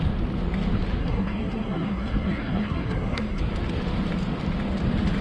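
Steady wind rush on the microphone and the rumble of bicycle tyres rolling along an asphalt path, with a few small clicks.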